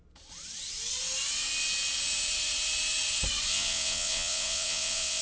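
Power drill spinning up with a rising whine, then running steadily for about five seconds, with one short knock partway through, before stopping suddenly.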